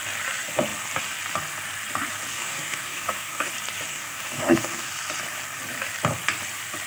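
Meat pieces frying with sliced onions in hot oil in a pot, sizzling steadily while a wooden spoon stirs and turns them. Irregular knocks and scrapes of the spoon against the pot cut through the sizzle, the loudest about four and a half seconds in.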